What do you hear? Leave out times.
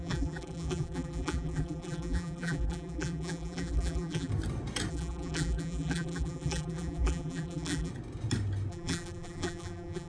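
Strokes of the abrasive on a KME guided sharpener's rod carrier drawn along the edge of an ESEE 4 knife: a steady run of small, irregular clicks and light scrapes.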